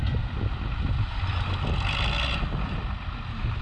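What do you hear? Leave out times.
John Deere tractor's diesel engine running loud and steady.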